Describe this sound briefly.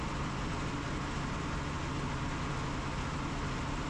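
Helicopter in flight: steady, loud engine and rotor noise with a constant low hum, unchanging throughout.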